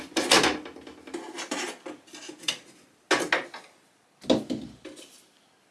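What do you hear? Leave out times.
Thin nailed-on seat board of an old wooden rocking chair being pried and wrenched loose from the frame by hand and with a screwdriver: a series of irregular wooden knocks, clunks and short scrapes.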